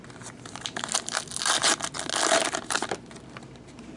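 Foil wrapper of a 2014 Prizm soccer card pack being torn open and crinkled by hand: a run of crackling rips from about a second in to about three seconds in.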